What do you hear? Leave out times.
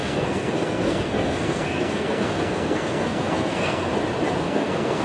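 Railroad cars rolling past on the rails.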